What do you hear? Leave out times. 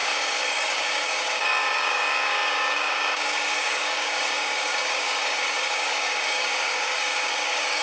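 Hydraulic press running with a steady, even mechanical whir and hiss.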